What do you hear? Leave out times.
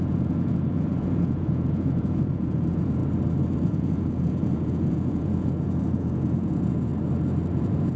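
Jet airliner's cabin noise at cruise: the engines and rushing airflow heard from inside the cabin as a steady, low, even rumble.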